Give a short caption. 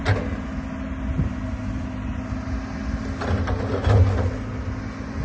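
Komatsu hydraulic excavator's diesel engine running steadily under digging load.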